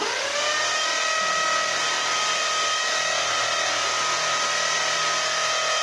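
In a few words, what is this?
drill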